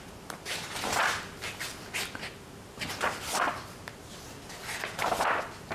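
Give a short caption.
Pages of a paperback book being turned by hand.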